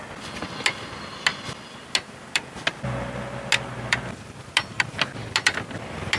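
Torque wrench clicking as intake manifold bolts are tightened to 10 Nm: a series of single sharp clicks at an uneven pace, roughly two a second.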